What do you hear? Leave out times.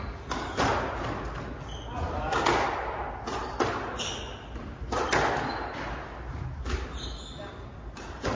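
Squash ball struck by rackets and hitting the walls of a glass-walled court: sharp impacts come at irregular intervals and ring in a large hall, with low voices in the background.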